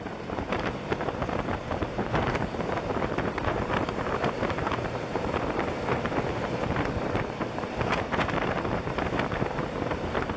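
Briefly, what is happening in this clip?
Vehicles driving on a gravel road: a steady engine drone with tyre and gravel noise, and wind buffeting the microphone.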